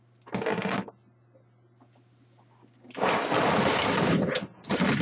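Plastic action figures knocking and rattling against each other and the sides of a hard plastic storage tub as a hand rummages among them. A short rattle comes about half a second in, and a longer, louder bout of clattering follows in the second half.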